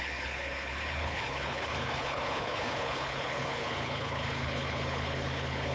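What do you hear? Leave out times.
The etSETOra sightseeing train, a converted KiHa 47 diesel railcar, running its diesel engine with a steady low drone, the engine note stepping up a couple of times as it throttles up to pull away.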